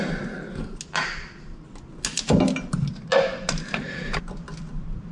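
Flathead screwdriver picking and prying at a broken oil sight glass in a BMW motorcycle's engine case: irregular sharp clicks and short scrapes of steel on glass and metal.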